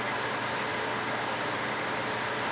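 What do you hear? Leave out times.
Steady drone of a heavy engine running at a constant speed, with several steady tones over a continuous hiss.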